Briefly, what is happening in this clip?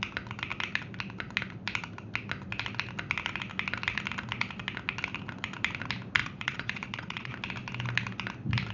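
Fast, continuous typing on a Neo70 mechanical keyboard with Salmon Reborn switches and a PE foam mod.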